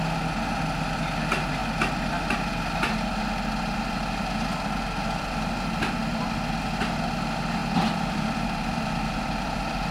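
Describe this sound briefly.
Tow truck engine running steadily with road noise while under way.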